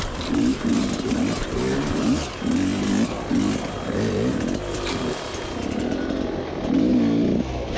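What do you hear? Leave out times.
Dirt bike engine revving hard, the throttle opening and closing again and again so the pitch keeps rising and falling.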